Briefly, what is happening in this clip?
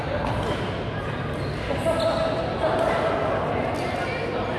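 Badminton play echoing in a large indoor sports hall: rackets striking the shuttlecock.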